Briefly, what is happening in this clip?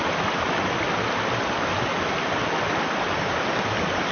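Steady rushing of a shallow stream flowing across the footpath.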